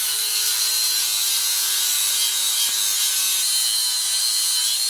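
Electric grinder running steadily with a high whine and grinding hiss, cutting metal off the rear brake caliper to clear the wheel, which has been rubbing on it. The motor's pitch sags a little as it bites and drops a step about three and a half seconds in.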